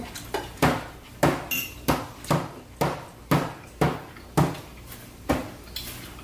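A run of about ten sharp knocks at a dining table during a meal, roughly two a second, which then stop.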